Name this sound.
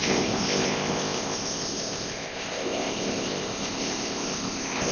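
hiss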